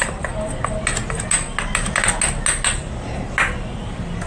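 A spoon clicking and tapping against a container as cornflour is spooned into the food chopper's bowl. There is a quick, uneven run of light clinks, then two single louder taps near the end.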